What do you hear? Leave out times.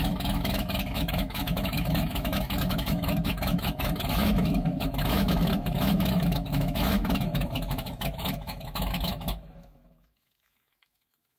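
Twin rebuilt marine engines of a 38-foot Donzi ZRC running on the trailer on a hose flush, their water-cooled exhausts spitting water out of the transom tips, with a few louder surges of revving.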